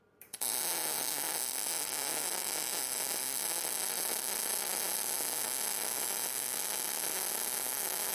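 Cebora Pocket Pulse MIG welder laying a weld bead in ordinary (non-pulse) mode, the arc making a steady, even hiss that starts about half a second in.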